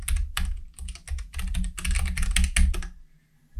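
Typing on a computer keyboard: a quick run of keystrokes for about three seconds, then it stops.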